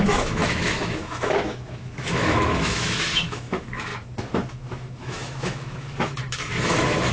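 A white cardboard trading-card box being handled and set down on a table: scattered light knocks and clicks, with a soft sliding, rustling stretch about two and a half seconds in.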